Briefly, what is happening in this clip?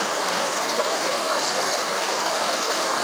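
Water babbling and rushing steadily over rocks, an even, unbroken flow with no changes.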